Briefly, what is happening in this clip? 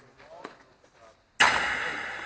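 Frontenis rubber ball knocked by rackets and off the frontón wall and floor in sharp, irregular knocks.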